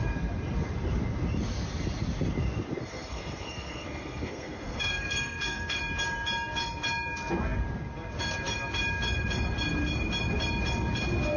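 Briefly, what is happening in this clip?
Kolkata tram running, heard from inside the passenger car.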